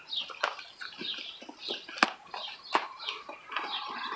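Birds chirping, a quick run of short high chirps several a second, with a few sharp snaps; the loudest snap comes a little past the middle.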